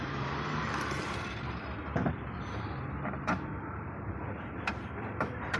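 Clicks and knocks from the metal cover and frame over a Honda Vezel's hybrid battery pack as gloved hands work it loose: about six sharp ones spread over the last four seconds, the loudest near the end.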